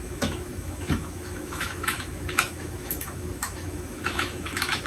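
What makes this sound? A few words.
sauce cup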